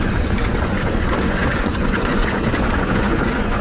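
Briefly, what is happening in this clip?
YT Decoy MX electric mountain bike riding over rough dirt and rock: steady tyre and trail noise with rattling from the bike and wind on the microphone.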